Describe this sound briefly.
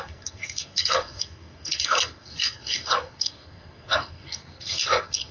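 Handling noise.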